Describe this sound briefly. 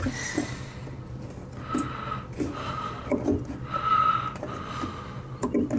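Hands working a new rubber door bellow seal onto the door opening of a Whirlpool front-loading washer. The rubber rubs and creaks irregularly, with scattered small taps and clicks.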